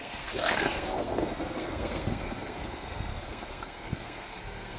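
Pickup truck engine running as it drives slowly into a river ford, with a steady low rumble and wind noise on the microphone.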